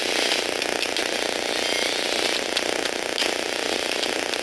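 Small electric motor and plastic Lego Technic gear train whirring steadily as a motorised Lego Technic motorbike drives across a wooden floor, with two sharp clicks, about a second in and again past the middle.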